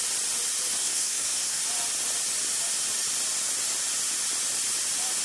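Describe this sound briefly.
Loud, continuous crackling buzz from a high-voltage spark gap arcing steadily, driven by a pulse-width-modulated 10,000-volt intensifier circuit.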